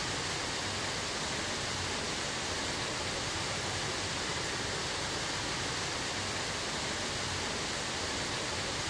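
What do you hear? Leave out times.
Water of a small waterfall cascading over boulders into a pool, a steady rushing.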